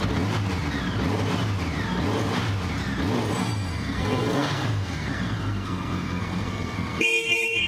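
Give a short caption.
Honda CB650SC Nighthawk's air-cooled inline-four engine running, with the throttle blipped several times so the revs rise and fall.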